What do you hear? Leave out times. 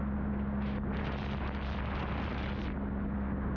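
Motorcycle engine running at a steady cruise, a constant low hum, under wind rushing over the microphone that swells and fades in gusts.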